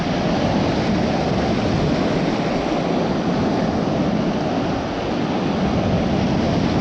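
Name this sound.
ocean surf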